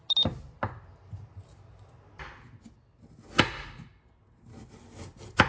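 A kitchen knife cutting through a carrot on a wooden cutting board: a few light knocks and a clatter as the knife and carrot go down on the board, then two sharp chops about two seconds apart.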